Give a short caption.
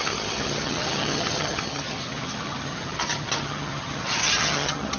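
Steady road traffic hum.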